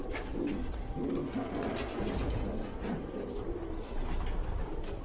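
Domestic pigeons cooing, several overlapping coos throughout, with short rustling and flapping noises now and then.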